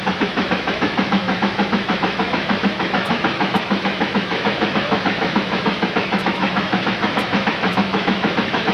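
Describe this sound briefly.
Advance steam traction engine running steadily, belted to a prony-brake dynamometer, with a rapid, even beat of exhaust chuffs and a hiss of steam over a steady low hum.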